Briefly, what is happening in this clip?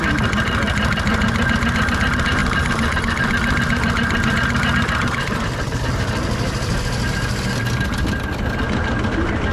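Miniature steam traction engine running, its motion clattering in a rapid, steady rhythm.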